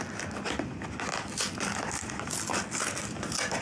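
Sealed cardboard card-deck box being pulled and torn open by hand: irregular crinkling, scraping and tearing of the glued flaps, with a sharper snap about three and a half seconds in.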